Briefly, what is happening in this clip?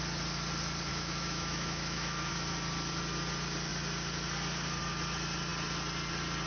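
Stand-on zero-turn mower's engine running steadily as the mower travels.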